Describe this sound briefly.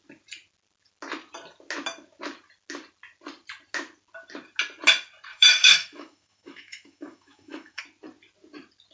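Close-up eating sounds: chewing and lip-smacking in short, regular pulses, with a spoon and fork clinking and scraping on a ceramic plate.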